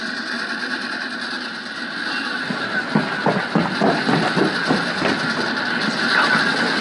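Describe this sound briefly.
A steady hiss.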